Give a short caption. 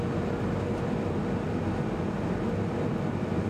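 Steady cabin noise inside a Boeing 737-800 in flight: its jet engines and the air rushing past the fuselage make an even, unbroken rush with a faint steady hum.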